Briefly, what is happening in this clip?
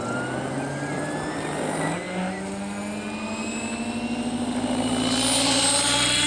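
Radio-controlled 3D model helicopter.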